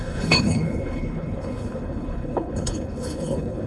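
A few separate light metal clinks and taps, with a short thin ring after one of them, as a steel pry tool is handled and set against the output flange of a car differential's cast housing.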